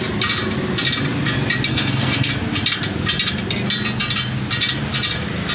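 Irregular light metallic clicks and clinks of steel spokes and nipples knocking against a chromed motorcycle rim as they are fitted by hand, over a steady mechanical rumble.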